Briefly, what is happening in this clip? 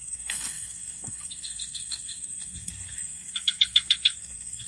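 Creekside chorus of calling frogs and insects: a steady high-pitched insect whine with repeated rapid trilling calls.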